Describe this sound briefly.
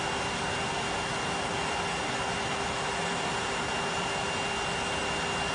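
Numatic Henry vacuum cleaner running steadily, its motor giving a constant rushing whine with a high tone.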